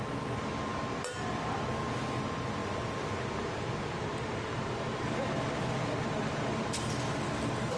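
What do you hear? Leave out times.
Bakery workroom noise: a steady machine hum with scattered clinks and knocks of a steel mixing bowl, spatula and cake tins as sponge batter is scraped and poured.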